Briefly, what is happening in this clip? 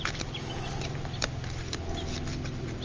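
Outdoor ambience: a steady low rumble with faint, brief bird chirps and scattered light clicks.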